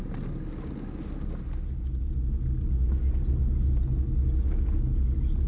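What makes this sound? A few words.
outboard motor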